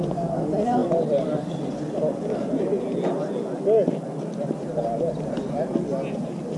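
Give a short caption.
Indistinct chatter of players and onlookers at a softball field.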